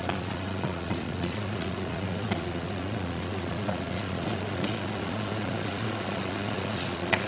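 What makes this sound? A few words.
frying pan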